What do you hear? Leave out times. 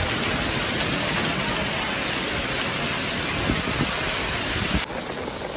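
Heavy rain falling in a dense steady hiss.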